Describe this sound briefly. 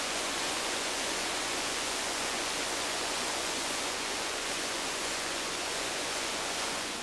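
Steady rush of falling water, like a rainforest waterfall or fast stream.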